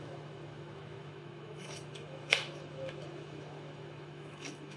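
Kitchen scissors snipping through raw pork belly strips: a few short snips, the loudest about halfway through, over a low steady hum.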